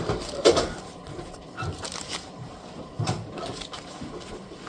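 Paper bills rustling as they are picked up off a counter, with a few light taps and knocks. The rustling is loudest in the first second, and lighter knocks follow about two and three seconds in.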